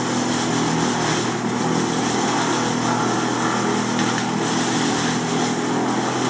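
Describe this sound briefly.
Large engine of tree-removal equipment running steadily at a constant speed, with a few brief knocks now and then.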